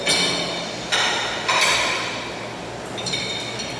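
Ceramic plates and dishes clinking, set one at a time into a dishwasher rack: several separate ringing clinks, the loudest a little past one and a half seconds in.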